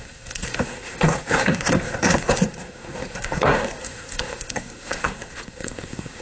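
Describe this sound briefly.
Plastic push-pin fasteners being pried out of a plastic inner fender liner with a trim tool: scattered sharp clicks and snaps, with scraping and rustling of the liner between them.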